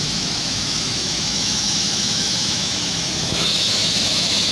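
Air-cooled water chiller running: a steady airy hiss over a low hum. The hiss grows louder for about a second, near the end.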